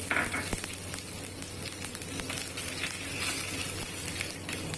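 Curry leaves and mustard seeds sizzling and crackling in hot oil in a small pan, the tempering (tadka) being fried. There is a louder burst of crackling just after the start.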